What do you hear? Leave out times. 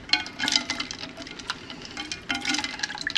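Blanched green beans being stirred in a bowl of ice water: water sloshing, with irregular sharp clicks and clinks of ice cubes.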